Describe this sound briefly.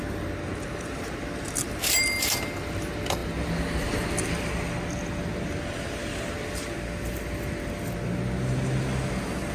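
Steady low rumble of a motor vehicle's engine running nearby, swelling a couple of times.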